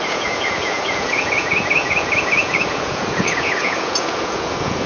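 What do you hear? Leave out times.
An Airedale terrier digging in loose garden soil, its paws scratching at the dirt against a steady outdoor background hiss.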